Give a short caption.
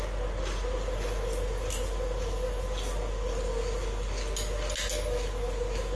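Metal spoons clinking and scraping in ceramic cereal bowls.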